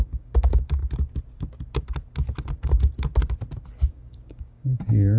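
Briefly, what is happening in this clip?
Typing on a computer keyboard.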